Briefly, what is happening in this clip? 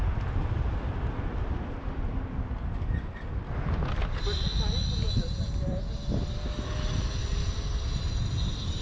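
Wind buffeting the microphone of a helmet camera on an electric scooter riding at about 30 km/h.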